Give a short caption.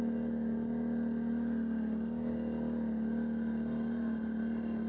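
Can-Am Outlander ATV engine running at a steady speed while riding.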